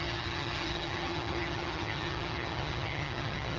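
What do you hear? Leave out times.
Steady engine drone with a constant hum and a low rumble, unchanging throughout.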